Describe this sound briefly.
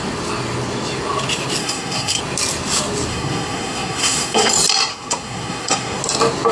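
Kitchen handling sounds.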